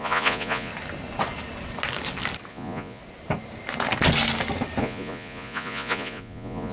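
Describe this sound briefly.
A car tyre rolls slowly over a ketchup sachet on asphalt, with grit crackling under the tread.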